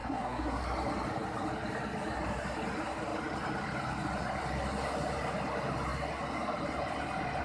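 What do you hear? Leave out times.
Diesel engine of a SANY SAG160-5 motor grader running steadily as the machine works.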